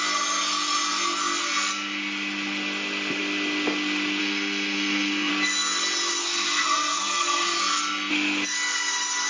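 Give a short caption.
Table saw starting up and running.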